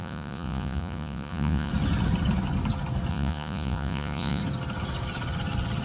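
Long-tail boat engine running at low speed, a steady low rumble that grows a little louder about one and a half seconds in as the boat edges forward.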